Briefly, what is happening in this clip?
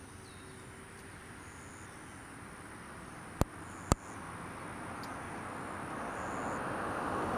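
A road vehicle passing.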